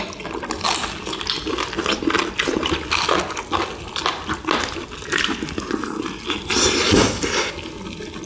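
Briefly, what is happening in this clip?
Close-miked eating of fried chicken and battered squid: a steady run of crisp crunches, wet chewing and meat being torn apart.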